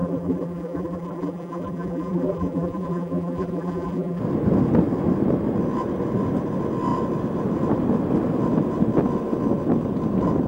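A large vehicle passing with a steady noise that grows louder about three and a half seconds in, with a steady high tone running through it.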